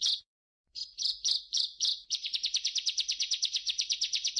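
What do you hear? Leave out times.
A ciblek singing a rapid, high-pitched 'kriek-kriek-kriek' chatter in long unbroken runs of quickly repeated notes. The runs are broken by short, sudden silences.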